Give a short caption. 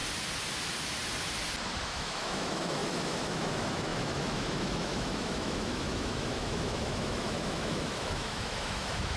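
Steady rushing roar of a tall waterfall, about 120 metres high, heard close to its foot.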